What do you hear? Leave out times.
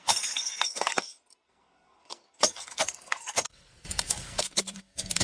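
Car tyres rolling over and crushing plastic objects, a drink cup and a toy water gun among them: several separate bursts of cracking, crunching and breaking, with gaps between them.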